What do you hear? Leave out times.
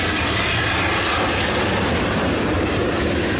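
Cessna 525 CitationJet's twin rear-mounted Williams FJ44 turbofans at takeoff power during the takeoff roll and climb-out.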